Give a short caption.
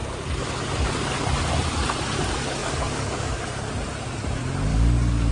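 Jeep Wrangler JL's tyres rolling and splashing over a wet, rocky trail, with wind rushing over an outside-mounted microphone.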